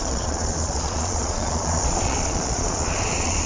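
Steady high-pitched insect chorus, with a single light click about a third of half a second in as a golf club strikes the ball on a short chip.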